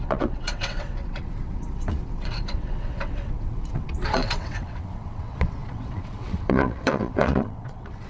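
Metal clinks and knocks of a spanner working a replacement oil pressure sender into a narrowboat's diesel engine block, threaded in carefully to avoid cross-threading. A steady low hum runs underneath.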